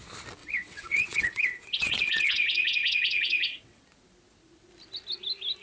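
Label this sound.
bird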